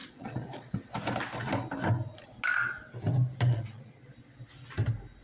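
Irregular knocks, clunks and clatter of kitchen handling, with the sharpest knock about three and a half seconds in and a last one a little after five seconds.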